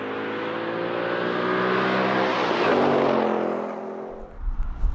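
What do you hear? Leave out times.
Ford Mustang's Gen IV 5.0-litre V8 accelerating hard through its active-valve exhaust.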